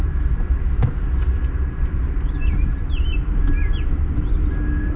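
Outdoor background of a steady low rumble, with a few faint short bird chirps about halfway through and a couple of light clicks.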